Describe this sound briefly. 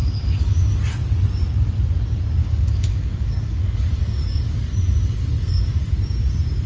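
A steady, loud low rumble.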